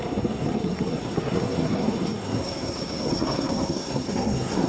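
Passenger train coaches running on a curve, heard from an open coach door: a steady rumble of wheels on rail, with a high-pitched wheel squeal from about halfway through that lasts around two seconds.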